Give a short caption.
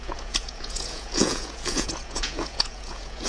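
Close-miked biting and chewing of fried skewers of meat, green peppers and tofu.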